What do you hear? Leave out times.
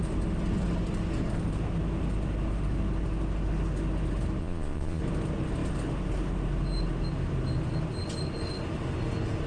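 Isuzu Cubic city bus's diesel engine pulling away and running, heard from inside the passenger cabin as a steady low rumble with road noise.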